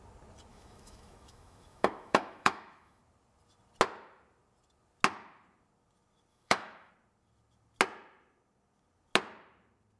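Sharp taps of a small plastic power door lock actuator housing knocked against a workbench, to shake loose a motor brush stuck tight in its holder. Three quick taps, then five more at an even pace of about one every second and a third.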